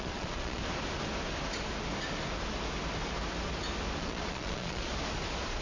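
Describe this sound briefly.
Hurricane winds at tropical-storm force gusting through trees, with wind buffeting the microphone: a loud, steady rush that swells with each gust.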